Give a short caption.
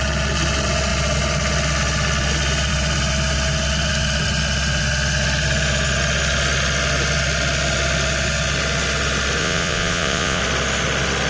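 Tractor engine running steadily under load, driving a rear rotary tiller whose blades churn through the soil while a mounted seed drill sows wheat. A continuous, loud mechanical hum with a rough rattling layer over it.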